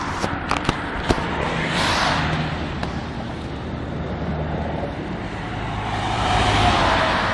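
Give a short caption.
Motorway traffic on the bridge: cars and trucks passing close by one after another in swelling waves of tyre and engine noise.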